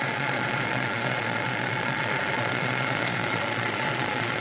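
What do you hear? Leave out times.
Nardini engine lathe running steadily: an even machine hum with several constant high whining tones from its motor and gearing.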